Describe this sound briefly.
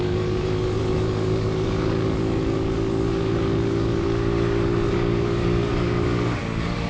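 Honda C70's small single-cylinder four-stroke engine running under way, its pitch climbing slowly as the bike gathers speed.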